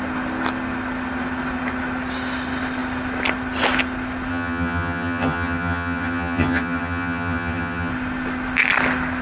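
A steady low electrical hum with a few light clicks and a sharper knock about nine seconds in, picked up by the camera mounted on the stationary RC car.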